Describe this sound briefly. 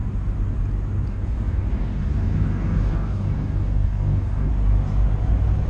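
Wind buffeting a head-mounted camera's microphone: a steady low rumble.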